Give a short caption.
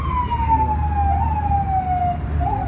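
Emergency vehicle siren.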